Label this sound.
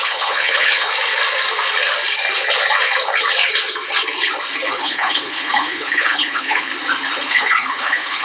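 running water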